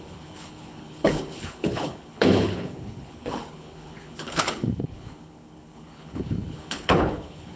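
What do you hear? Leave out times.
A series of about ten sharp knocks and clunks from an interior door's knob and latch being worked and the door bumping open and shut.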